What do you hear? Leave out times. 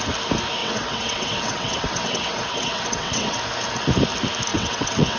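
A ZeroG Mercury 1.1 CoreXY 3D printer printing at high speed (400 mm/s, 40k acceleration). Its stepper motors buzz and chatter with each rapid direction change of the toolhead, over a steady hiss of air.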